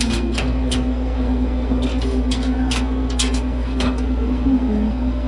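Sharp metallic clicks and rattles from hands working the metal channels and wire gates of a drink vending machine's bottle rack, over a steady low hum.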